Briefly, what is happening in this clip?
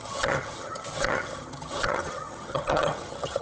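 Kitchen knife cutting carrots on a wooden cutting board.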